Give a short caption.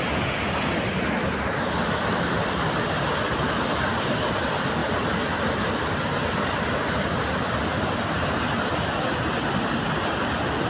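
Aharbal waterfall's heavy flow rushing steadily over a rock ledge into a narrow gorge, a loud even rush of water.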